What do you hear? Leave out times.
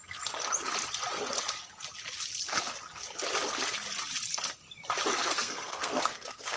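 Shallow pond water splashing and sloshing in irregular bursts as a person wades knee-deep and works his hands in the water.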